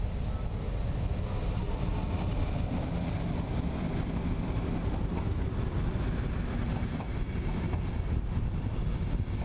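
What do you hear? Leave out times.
Passenger express hauled by a PKP EP09 electric locomotive rolling past as it runs into a station: a loud steady rumble of coach wheels on the rails with light clicks at the rail joints.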